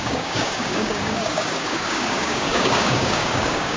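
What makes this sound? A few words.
sea waves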